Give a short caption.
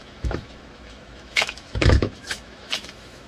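Handling sounds of kydex being separated from a tape-wrapped gun mold and worked on a cutting mat.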